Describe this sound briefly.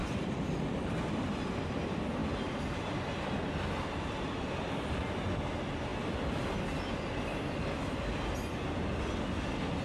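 Freight train of autorack cars rolling past close by: steady, loud wheel-on-rail noise with clickety-clack over the rail joints.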